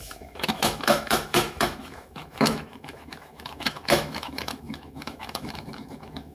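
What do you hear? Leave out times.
Stainless-steel manual milk frother being pumped: the plunger is worked up and down in the milk, giving rapid metallic clinks in several runs with pauses between.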